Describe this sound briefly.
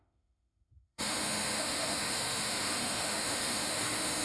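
Belt grinder running, its abrasive belt grinding the bevel into a steel knife blank cut from an antique sawmill blade, held in a bevel-grinding jig: a loud steady grinding hiss over the motor's hum.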